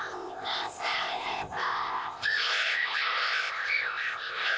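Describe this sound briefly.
A group of young children singing together in unison.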